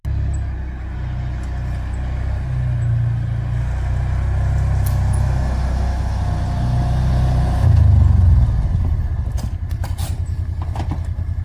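Side-by-side utility vehicle's engine idling with a steady low rumble. It swells loudest for about a second past the middle, then settles into an even pulsing idle. A few light clicks come near the end.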